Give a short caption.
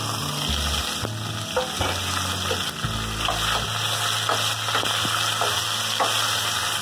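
Sliced onions and green chillies sizzling in hot oil in a steel pot.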